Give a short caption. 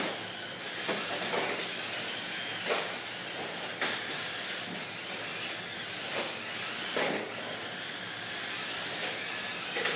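Small electric motors of Lego combat robots whining, their pitch rising and falling as they drive.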